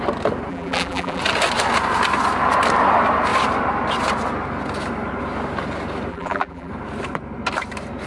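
Clicks, taps and rustling as papers and a licence are hunted out inside a parked car. Under them the hiss of a passing car swells and fades away, loudest about two and a half seconds in.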